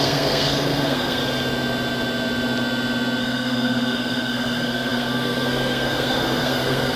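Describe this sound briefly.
Electric motor and propeller of an FPV model aircraft, heard from its onboard camera, running steadily with a whine over wind hiss.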